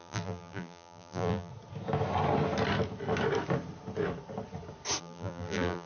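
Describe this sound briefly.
Plastic K'nex rods and connectors being snapped together and handled: irregular sharp clicks.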